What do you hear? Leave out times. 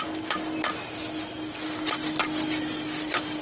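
A large fixed-blade knife scraping the bark off a green sapling pole, in quick repeated shaving strokes that come in runs with short pauses between them.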